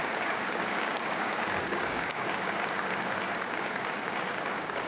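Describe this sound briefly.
Large audience applauding.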